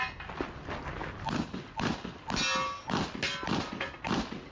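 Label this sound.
pistol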